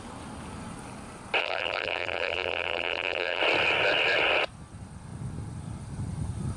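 A scanner radio breaks squelch about one and a half seconds in: a loud burst of radio static, about three seconds long, that cuts off suddenly. Road vehicles rumble over the grade crossing underneath, louder near the end.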